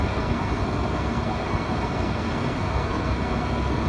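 Steady, loud cockpit noise of an ATR 72-600 on final approach: the drone of its Pratt & Whitney PW127 turboprop engines and propellers mixed with the rush of air over the airframe.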